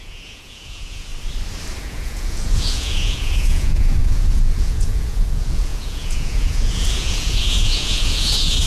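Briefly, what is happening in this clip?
Outdoor winter ambience: a steady low wind rumble.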